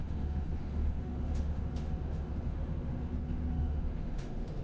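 Passenger-cabin noise of a Scania Citywide LFA articulated bus running on compressed natural gas: a steady, heavy low rumble from the engine and drivetrain, with a faint steady whine above it and a few light rattles from the cabin fittings.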